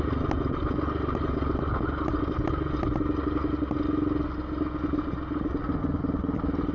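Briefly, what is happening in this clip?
ATV engine running steadily while riding a bumpy dirt trail, with frequent clatter and knocks from the machine jolting over the ground.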